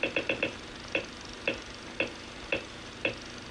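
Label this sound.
ticking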